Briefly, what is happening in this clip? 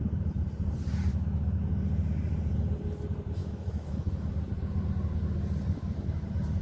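Steady low drone of a river cruise ship's engines while under way.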